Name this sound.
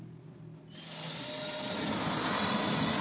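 power tool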